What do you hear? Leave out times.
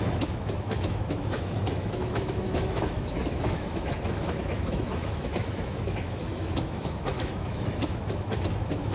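Freight train of tank cars rolling past: a steady rumble of wheels on rail with a running clickety-clack.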